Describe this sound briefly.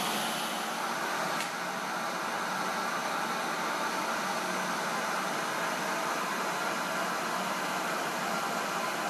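CNC wood lathe running and turning a wooden spindle: a loud, steady machine hiss of motor and cutting.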